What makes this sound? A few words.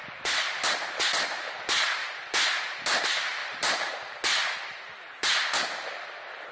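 gunshot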